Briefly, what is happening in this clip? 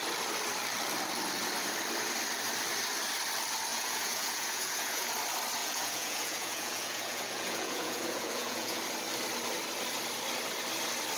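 Marx prewar tinplate toy train running on metal track: a steady rushing whir of the motor and wheels that swells and fades slowly as it circles the layout.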